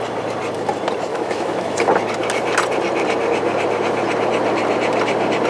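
A 4x4 creeping along a bumpy dirt track: a low steady engine hum under rough tyre and body noise, with a few sharp knocks or rattles, the clearest about two and three seconds in.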